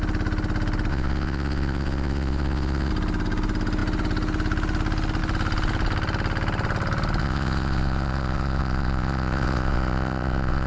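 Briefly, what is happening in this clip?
Outrigger fishing boat's engine running steadily under way, with wind and waves washing against the hull in rough seas.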